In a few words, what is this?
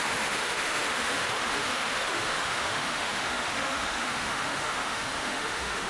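fountain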